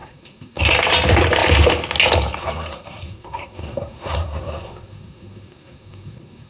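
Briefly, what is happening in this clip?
Soft reformed gym chalk being squeezed and crushed by hand over a metal bowl: bursts of soft crunching and crumbling as the pressed chalk breaks into powder. There are four main bursts.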